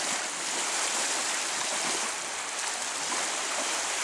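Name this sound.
waves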